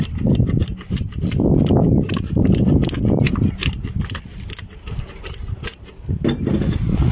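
Hand pump oil can being squeezed over and over, its trigger clicking quickly as it squirts oil, over a low background noise that fades after the first few seconds.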